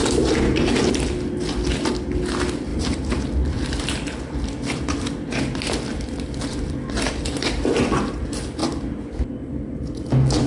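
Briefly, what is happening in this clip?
Hands kneading and pressing a thick, glossy red slime with small beads mixed in, making sticky clicks and crackling pops in irregular flurries.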